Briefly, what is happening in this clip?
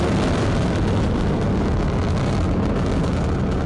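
Long March 2C rocket's first-stage engines at liftoff.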